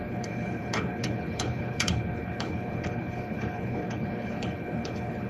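Light ticks and clicks of a small threaded elbow fitting being turned by hand onto a CO2 laser's nozzle assembly, irregular at first and then about two a second, the loudest about halfway, over a steady hum with faint constant tones.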